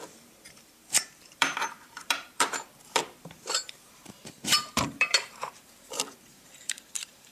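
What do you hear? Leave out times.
Metal clicks and clinks of Zippo lighters being handled: the inserts pulled from their cases and knocked against the metal.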